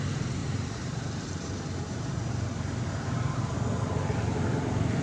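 Steady low rumble of road traffic, with a slow rise and fall partway through as a vehicle goes by.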